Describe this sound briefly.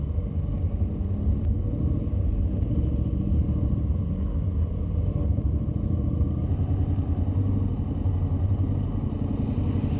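Honda NC700's 670 cc parallel-twin engine running at low speed through slow cone-course manoeuvres, heard from the bike-mounted camera along with wind on its microphone.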